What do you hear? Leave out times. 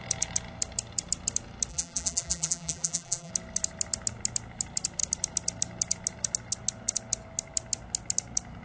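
Male Anna's hummingbird singing.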